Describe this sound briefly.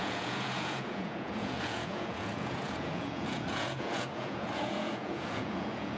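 Monster truck's supercharged V8 engine running hard, its revs rising and falling again and again.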